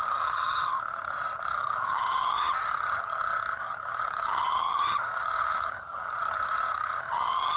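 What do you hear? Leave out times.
Colorado River toads (Bufo alvarius) calling: short trills overlapping in a continuous chorus, all in one narrow middle pitch band, with a faint steady high whine behind.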